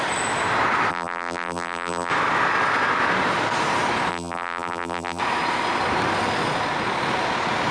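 Steady diesel idle of an E-One fire truck's Cummins engine mixed with street traffic. A passing car swells the noise about a second in, and there is a brief rise a little before the halfway point.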